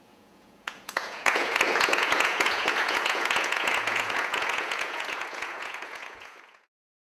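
Audience applauding: a few first claps about a second in, then full applause that slowly fades and stops abruptly near the end.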